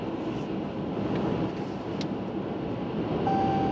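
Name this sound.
car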